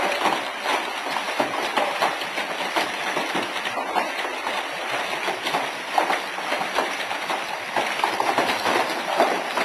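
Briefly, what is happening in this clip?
Heavy hail: a dense, unbroken clatter of hailstones pelting a corrugated shed roof and a paved courtyard.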